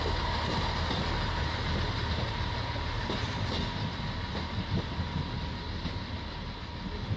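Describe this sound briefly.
Diesel multiple-unit passenger trains moving slowly through a station.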